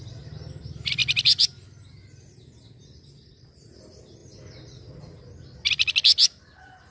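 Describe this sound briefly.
Caged flamboyan, a small brown babbler, singing.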